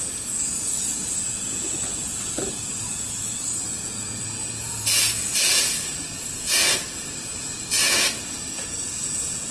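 Small gas soldering torch hissing steadily on a soft flame while soft-soldering copper pipe, with four short, louder bursts of hiss between about five and eight and a half seconds in.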